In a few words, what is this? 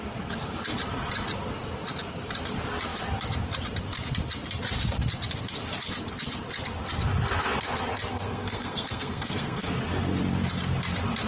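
shears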